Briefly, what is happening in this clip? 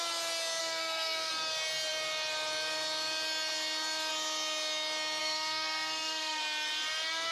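Handheld electric plunge router running at speed while cutting wood, a steady high whine.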